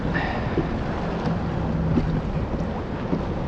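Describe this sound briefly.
Steady wind noise on the microphone over water lapping around a kayak on open water.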